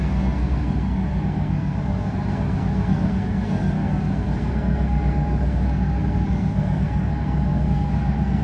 Soundscapes > Urban
Dunkerque remorqueur DigueDuBraek
A tugboat and its powerful engine is passing along the famous "Digue du Braek" in Dunkerque's industrial port, and the following wake making waves. Industries in the background. Un bateau remorqueur au traverse la célèbre Digue du Braek dans le port industriel de Dunkerque, suivi des vagues provoquées par son sillage. Ambiance industrielle environnante. Sennheiser MKH30&MKH50, decoded MS stereo